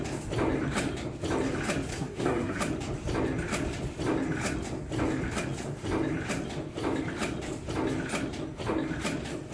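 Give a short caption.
Bolt former cold-forging machine running, its strokes coming in a steady, rapid rhythm.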